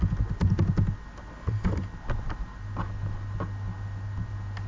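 Computer keyboard being typed on to enter a password: a quick run of keystrokes in the first second or so, then a few scattered clicks, over a steady low hum.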